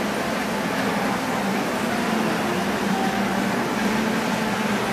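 O scale model diesel locomotive running steadily along the track, a continuous hum with no breaks.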